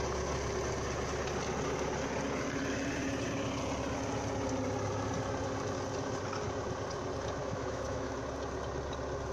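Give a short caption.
MTZ Belarus 1025.3 tractor's four-cylinder diesel engine running steadily under load while pulling a four-furrow plough through the soil.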